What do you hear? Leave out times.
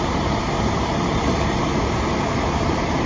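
Fire engines' diesel engines running at the scene, a loud, steady drone.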